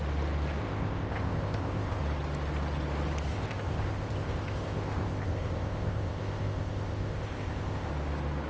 花瓶岩, Hsiao Liouciou Island - Small beach
In the small coastal, Sound of the waves, Tourists, Cruise whistle
Zoom H2n MS +XY
Liuqiu Township, Pingtung County, Taiwan